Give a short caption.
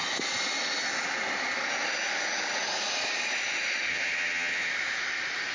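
Electric ducted fan (a high-blade-count EDF unit) of an RC foam F-16 model jet, sounding like a turbine.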